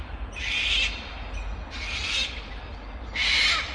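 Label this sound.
bird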